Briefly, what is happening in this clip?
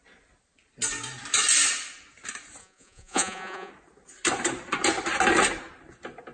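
Basket drawer and wire grill rack of a Philips Airfryer XXL being handled.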